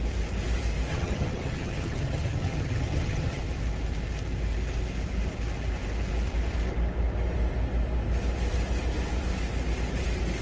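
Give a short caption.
Semi-truck driving on a rain-soaked highway, heard from inside the cab: a steady deep engine drone under an even hiss of tyres on wet road and rain.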